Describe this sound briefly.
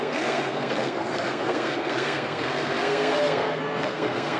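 Grave Digger monster truck's supercharged V8 revving hard, its pitch rising and falling over and over in quick arcs.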